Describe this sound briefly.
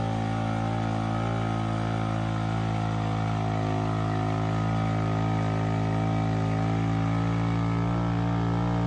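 Engine of a mud-modified Honda Fourtrax ATV running under load as it pulls through deep mud.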